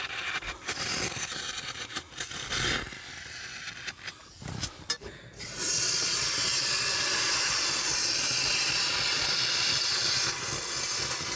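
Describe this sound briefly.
Aerosol foam air-conditioning cleaner hissing as it is sprayed through its tube into a car's air vents, in three long bursts.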